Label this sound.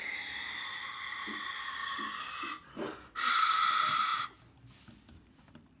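hiss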